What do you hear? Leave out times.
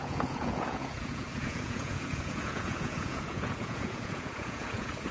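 Motorcycle engine running steadily under heavy wind rush over the microphone of a moving bike.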